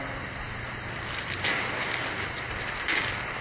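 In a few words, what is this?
footsteps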